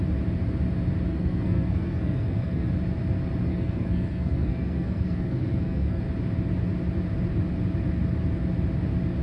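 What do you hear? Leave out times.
Steady in-flight cabin noise of a Boeing 787-8 airliner: a continuous low rumble of engines and airflow with a steady low hum, heard from inside the passenger cabin.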